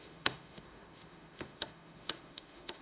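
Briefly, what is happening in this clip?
Thin aluminium foil tart cups clicking and crinkling as a gloved hand handles them and presses tart dough into them.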